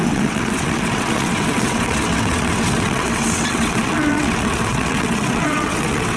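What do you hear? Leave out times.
Cummins 12-valve turbo diesel straight-six of a Yard Master YM4000H yard tug idling steadily.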